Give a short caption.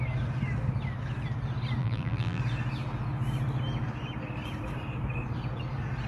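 Small birds chirping.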